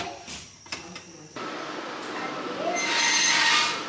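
Watermelon being cut on a bonti, the curved upright kitchen blade, with a few crisp cuts in the first second and a half. Then a steady rushing noise starts suddenly and grows hissier near the end.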